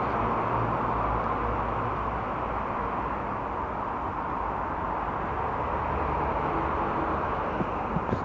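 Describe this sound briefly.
Steady rushing vehicle noise from tram and road traffic.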